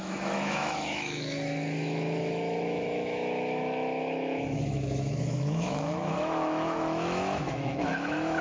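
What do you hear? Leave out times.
Fox Body Mustang exhaust through Flowmaster 40 series mufflers, loud as the car accelerates hard past.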